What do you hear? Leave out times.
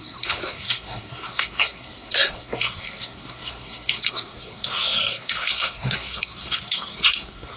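Spoons and chopsticks clinking and tapping against ceramic bowls and plates while eating, in scattered irregular clicks. Under it, night insects trill on without a break in a steady, fast-pulsing high chorus.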